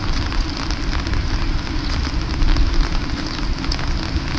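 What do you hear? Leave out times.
Steady rain pattering, with many small drop ticks over a low, gusting wind rumble.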